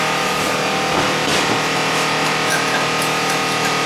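Steady hum of the induction forge setup's water chiller, with a few light metallic clinks of tongs and the red-hot tappet blank as it is set into the forging die. The loudest clink comes about one and a half seconds in.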